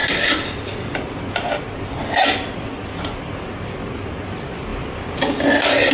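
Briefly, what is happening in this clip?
Metal ladle scraping and knocking against the inside of a pressure cooker while fluffing and mixing cooked potato biryani rice. There are a few separate scrapes and clinks.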